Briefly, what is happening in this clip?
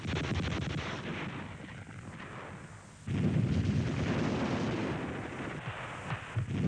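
Battle sounds of gunfire and explosions.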